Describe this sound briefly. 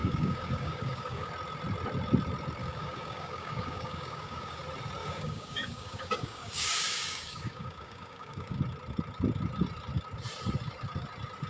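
Dump truck running with its bed raised, tipping out a load of sand: low, irregular rumbles and thuds as the sand slides and spills from the tailgate over the steady sound of the truck.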